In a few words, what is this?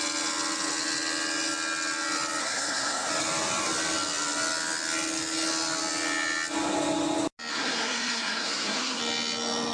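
wood planer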